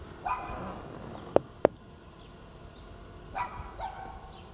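Dog barking: one bark about half a second in and another about three and a half seconds in, with two sharp clicks in between.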